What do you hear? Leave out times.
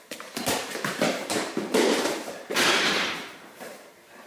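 Basketball bouncing on a hard garage floor: a string of irregular thuds.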